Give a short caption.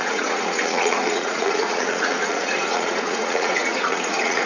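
Aquarium water circulation: a steady rush of running, splashing water with small crackles.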